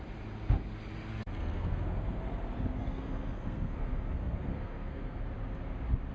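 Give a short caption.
Street traffic noise.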